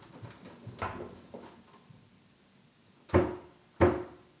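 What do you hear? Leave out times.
A few faint clicks and rustles.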